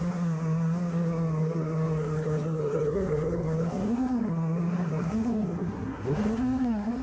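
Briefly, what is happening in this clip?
FPV freestyle quadcopter's brushless motors and propellers whining, heard through the onboard camera's microphone.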